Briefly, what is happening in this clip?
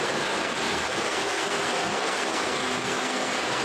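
Steady hiss of a high-pressure water spray hosing down a pickup truck's body, the water drumming and splashing on the metal.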